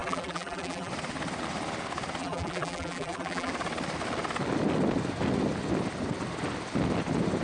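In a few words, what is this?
ship machinery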